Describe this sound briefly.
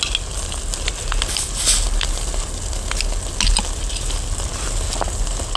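A chapati frying in olive oil in a covered pan over a campfire, sizzling steadily.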